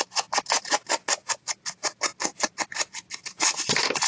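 Ink blending tool with a foam pad scrubbed rapidly against the edge of a paper piece, applying Distress Ink: a fast, even run of short rubbing strokes, about seven a second. A sharper knock comes near the end as the strokes stop.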